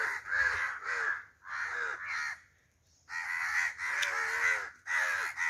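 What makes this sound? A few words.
crow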